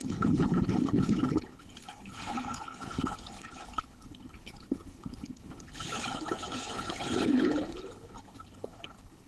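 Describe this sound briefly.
Water heard underwater in a swimming pool: muffled rushing and bubbling as a swimmer moves through it, swelling in several surges.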